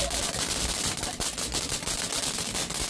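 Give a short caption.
Ground fountain firework spraying sparks.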